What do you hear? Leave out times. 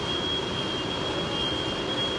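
Steady machinery noise in a natural stone processing factory hall.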